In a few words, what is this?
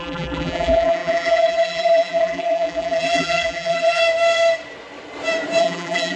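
train horn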